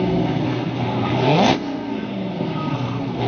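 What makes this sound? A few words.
car engine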